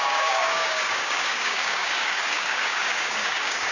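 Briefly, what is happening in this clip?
Studio audience applauding steadily.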